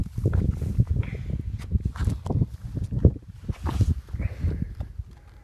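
Boots scuffing and knocking on gritstone boulders while scrambling down a steep rocky stream bed: irregular steps, a few a second, with rustle and bumps close to the microphone.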